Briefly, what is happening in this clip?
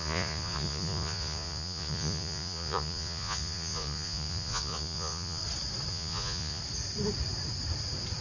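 Steady high-pitched insect drone, with scattered faint clicks and soft low sounds.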